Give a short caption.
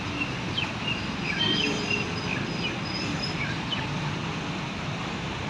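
Outdoor ambience.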